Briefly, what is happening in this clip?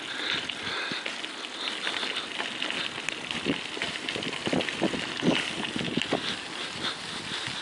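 Mountain bike tyres rolling fast over a loose gravel forest trail, a steady crunching hiss broken by irregular clicks and knocks of the bike rattling over stones.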